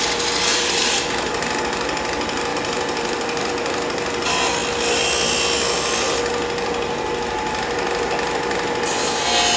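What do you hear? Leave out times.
Porter-Cable combination belt and disc sander (4 x 36 inch belt) running with a steady motor hum.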